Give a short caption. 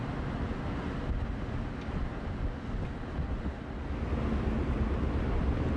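Ferry underway.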